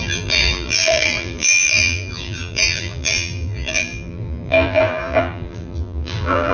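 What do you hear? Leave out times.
Irregular clinks and knocks of kitchenware.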